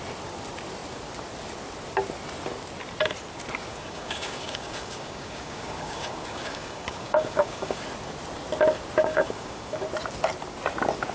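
Scattered light knocks and clicks of wooden camp gear and a small lantern being handled and hung on a branch. A few come early, then a denser run in the second half, with the sharpest knock about seven and a half seconds in.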